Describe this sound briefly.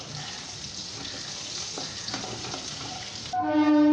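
Potato pieces sizzling as they fry in oil in a kadai, stirred with a spatula that scrapes and clicks against the pan.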